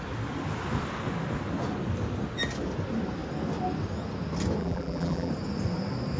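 Tram running with steady rumbling noise mixed with road traffic, growing a little louder near the end as the tram draws closer. Two sharp clicks, a little under two and a half seconds in and again about two seconds later, and a faint high whine sets in with the second one.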